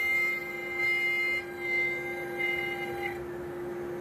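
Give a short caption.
Home-built CNC router engraving hardboard: the spindle's steady whine runs throughout over a rushing noise, and a higher, multi-toned whine cuts in and out several times as the machine moves.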